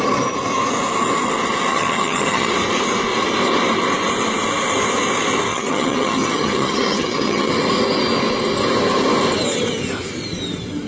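Miniature jet turbine of a radio-controlled scale F-16 running with a loud steady rush and high whine. Near the end it winds down after shutdown, its whine falling in pitch as it spools down.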